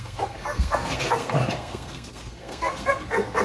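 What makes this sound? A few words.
puppy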